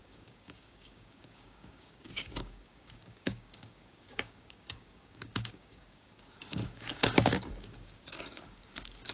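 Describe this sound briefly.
Irregular light clicks and taps of a small screwdriver and metal parts on a Sony TCM-450 cassette mechanism being worked on and handled.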